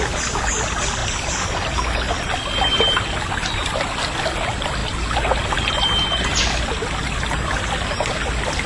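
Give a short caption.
Steady rushing of running water, as from a small stream.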